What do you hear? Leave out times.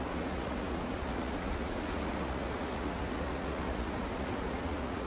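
Ocean surf breaking and washing in among shoreline rocks.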